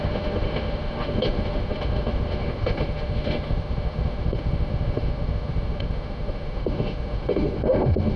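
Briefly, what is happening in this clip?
Underwater ambience picked up through a submerged action camera's waterproof housing.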